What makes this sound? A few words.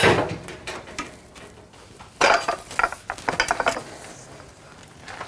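car lift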